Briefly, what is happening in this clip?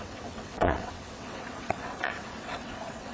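Scattered small clicks and ticks of wires and crimped terminals being handled and tugged on a circuit board inside an amplifier chassis.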